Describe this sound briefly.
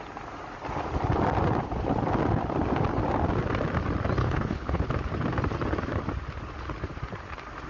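Road and wind noise in a moving car.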